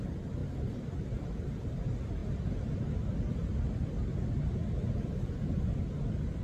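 Ocean surf breaking against a rocky shore, a steady low rumble of noise.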